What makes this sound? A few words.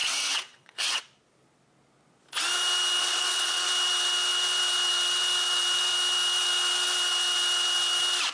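power tool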